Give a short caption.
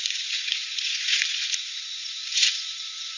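Rustling of a backpack and tent fabric being handled and unfolded: several separate swishes over a steady high hiss.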